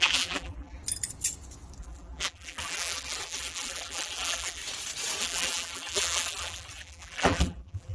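Clear plastic bag crinkling and rustling as it is handled, lasting several seconds from about two seconds in. A few sharp clicks come before it, and a single knock comes near the end.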